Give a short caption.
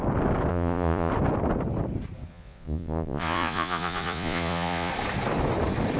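IVECO Stralis truck's diesel engine being cranked, with two short breaks.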